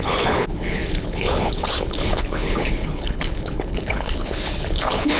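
Close-miked eating of noodles by two people: irregular soft slurps, wet chewing and small mouth clicks.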